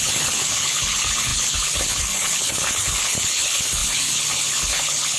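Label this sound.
frying onions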